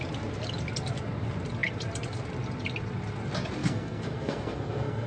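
Plastic squeeze bottle squirting mayonnaise, with a few short sputters and squelches as it is squeezed, over a steady low rumble.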